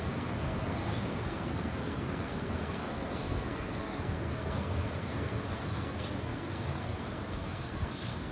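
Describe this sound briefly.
Morning outdoor ambience: a steady rushing noise of wind with birds chirping on and off throughout in short, high calls.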